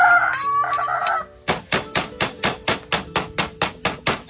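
A rooster crows for about a second and a half. Then a knife chops rapidly on a wooden chopping board, about five cuts a second, through green stalks.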